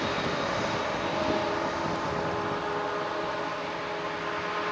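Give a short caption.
Claas Jaguar 840 self-propelled forage harvester working a grass swath, its engine and chopping gear giving a steady drone with a few steady whining tones, and a tractor running alongside. A few faint ticks sound over it.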